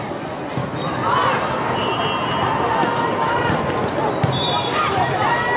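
Busy volleyball tournament hall: many overlapping voices of players and spectators calling out, with sharp volleyball hits and bounces from the rally and neighbouring courts, and a few short high squeaks or whistles.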